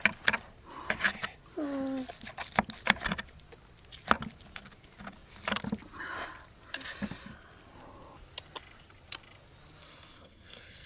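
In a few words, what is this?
knife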